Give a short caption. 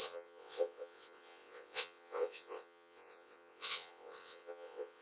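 Hands handling insulated wire, heat-shrink tubing and a metal helping-hands clamp: irregular small clicks, taps and short rustling scrapes.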